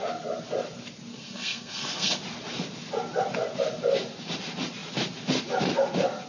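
Dog barking, muffled through closed windows: two runs of rapid barks, each about a second long, one near the start and one about three seconds in.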